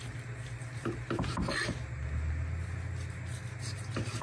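A knife slicing through a rack of smoked ribs on a wooden butcher-block board, with scraping and cutting strokes about a second in and a single sharp knock near the end. A steady low hum runs underneath.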